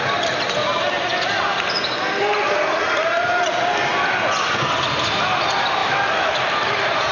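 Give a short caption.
Live basketball game sound in an indoor arena: a basketball bouncing on a hardwood court under a steady wash of crowd voices.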